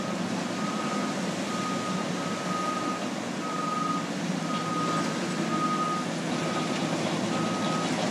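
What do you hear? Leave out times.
Heavy diesel bulldozers running steadily while pushing sand.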